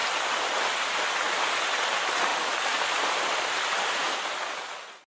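Steady rushing noise of running water that fades out near the end and stops.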